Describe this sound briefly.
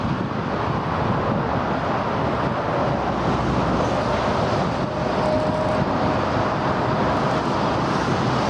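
Boeing 747-8's four jet engines on final approach: a steady, loud rushing noise with a faint whine that slides slowly lower as the airliner passes.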